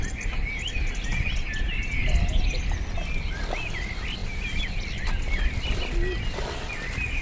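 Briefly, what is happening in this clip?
Many small birds chirping continuously in a dense chorus, over a steady low rumble. Scattered sloshing and splashes of shallow muddy water come from someone wading and groping in it by hand.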